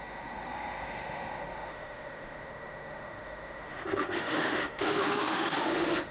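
Two loud rubbing, scraping sounds about four and five seconds in: a polystyrene foam block being handled and slid against the hot wire cutter's table, with card templates pinned on it. Before them there is only a low hiss with a faint steady high whine.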